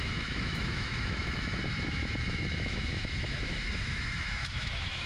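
Zipline trolley running along the steel cable with a steady high whir, under loud wind rush on the microphone from the face-first ride. The whir eases off slightly near the end.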